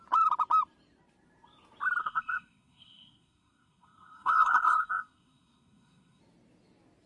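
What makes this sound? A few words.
zebra dove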